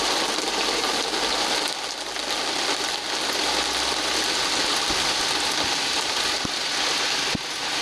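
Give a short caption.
Steady rain falling, an even hiss, with now and then a single sharp tap of a drop striking something close by.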